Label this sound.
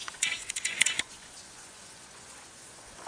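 rustling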